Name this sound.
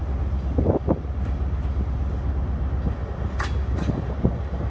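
train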